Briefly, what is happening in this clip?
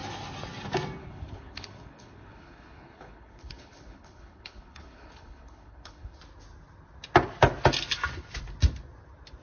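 Bread being taken from a hot oven.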